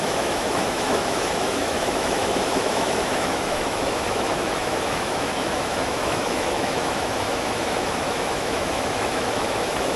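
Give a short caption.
Steady, even rushing of a mountain headwater stream, the water running high after heavy rain.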